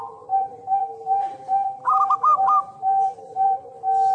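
Zebra dove (perkutut) cooing: a steady string of short, even coo notes, broken about two seconds in by a quick run of four higher notes.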